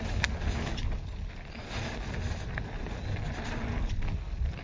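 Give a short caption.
Mountain bike ridden fast down a dirt forest trail, heard from the rider's own camera: a steady rolling rumble from the tyres and bike, with frequent sharp knocks and rattles as it goes over bumps.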